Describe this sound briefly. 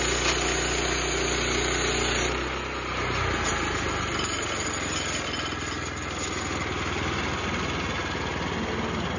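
Wood-Mizer LX25 portable band sawmill's gas engine running steadily under load as the band blade cuts a board from a log.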